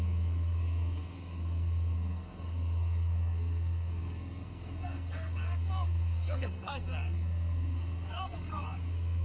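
Low, loud drone of a sportfishing boat under way at trolling speed, its engines and wake mixed with wind on the microphone, swelling and easing every couple of seconds. About halfway through, several short high-pitched warbling calls sound over it.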